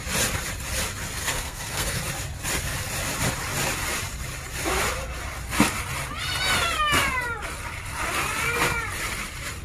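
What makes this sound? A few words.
cat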